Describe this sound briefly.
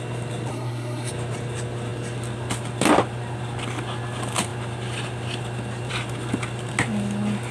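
A taped cardboard box being handled on a tabletop: scattered knocks and cardboard rustles.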